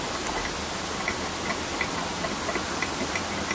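Near quiet, with faint, irregular light ticks as fly-tying thread is wound down the hook shank in the vise.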